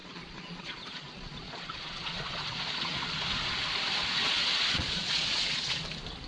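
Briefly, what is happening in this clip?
Water gushing and splashing out of a hydraulic ram pump's waste valves during a test run.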